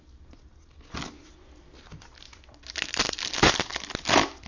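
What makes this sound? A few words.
cellophane packs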